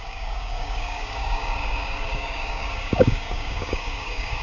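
Underwater ambience picked up by a camera submerged in murky water: a steady hiss and low rumble with faint steady tones, broken by a sharp knock at the very start and a softer knock about three seconds in.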